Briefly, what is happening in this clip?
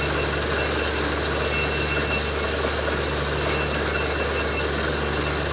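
Borewell drilling rig running steadily while water blows out of the freshly struck borehole. There is a steady low engine hum.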